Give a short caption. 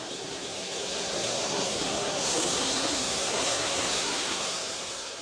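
Sea surf.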